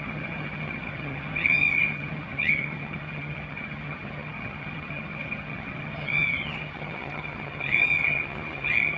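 Newborn kittens mewing: five short, high-pitched cries, two of them in quick pairs, over a steady low hum.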